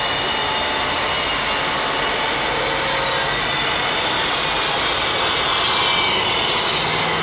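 Large-scale radio-controlled model trucks driving past: a steady mechanical running noise with several high, steady whining tones.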